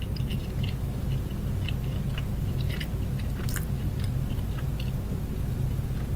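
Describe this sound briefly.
A person chewing and biting food close to the microphone, with scattered small crisp clicks and crunches, over a steady low hum.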